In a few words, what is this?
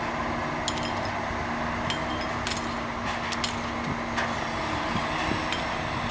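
machinery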